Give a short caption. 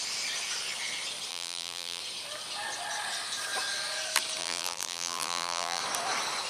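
Outdoor ambience.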